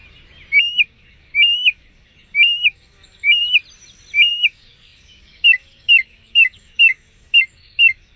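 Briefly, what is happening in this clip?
Northern mockingbird singing: a string of varied phrases, each repeated several times in a row before switching to the next.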